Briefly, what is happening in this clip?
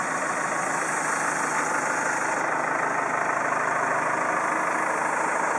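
Manitou MRT 1840 rotating telehandler's turbo diesel engine idling steadily.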